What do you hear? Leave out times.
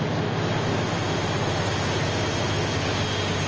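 Diesel locomotive hauling a passenger train, approaching and passing.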